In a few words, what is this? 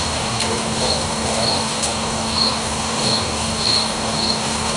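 cricket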